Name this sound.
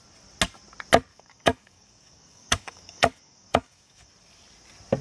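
wood chopping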